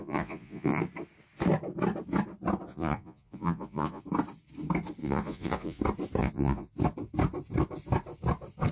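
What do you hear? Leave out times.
Scissors cutting fabric: a quick run of short snips and scrapes.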